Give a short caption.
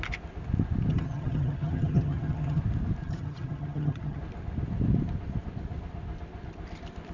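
A small engine runs steadily in the background throughout.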